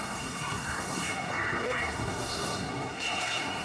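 A short, steady horn-like toot, about half a second long, comes near the end over faint background voices and noise.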